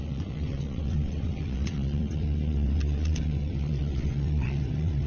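Steady low rumble of engine and tyre noise, heard from inside a moving vehicle travelling along a highway.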